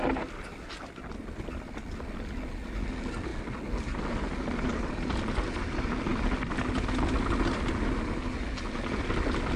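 Mountain bike rolling fast down a dirt singletrack, heard from a camera on the rider: wind buffets the microphone over a steady rumble of tyres on dirt. Frequent short clatters come from the bike rattling over bumps.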